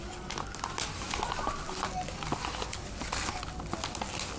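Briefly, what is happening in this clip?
Plastic packaging pouch crinkling and crackling as it is handled and opened, with a run of sharp, irregular crackles.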